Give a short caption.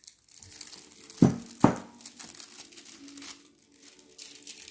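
Tissue paper crinkling and rustling as it is unwrapped from around a watch box.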